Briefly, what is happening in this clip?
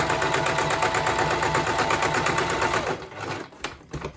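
Singer Tradition 2282 electric sewing machine stitching a straight seam through two layers of fleece, running at a steady speed in two long runs with a brief stop between them.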